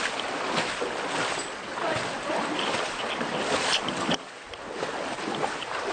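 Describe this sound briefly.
Water splashing as several people wade through a shallow, fast-flowing canyon river, over the steady rush of the stream.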